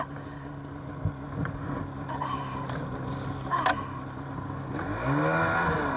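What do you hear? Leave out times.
Snowmobile engine running as the sled pushes through brush.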